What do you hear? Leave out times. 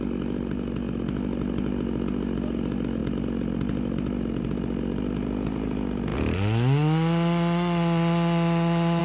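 Neo-Tec NS892 chainsaw with a 36-inch bar idling.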